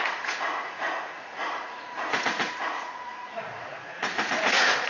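Paintball markers firing in rapid bursts of sharp pops, with several trains of shots and the densest, loudest burst near the end.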